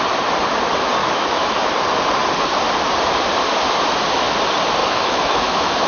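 Steady rushing of an Alpine mountain stream, an even, unbroken water noise.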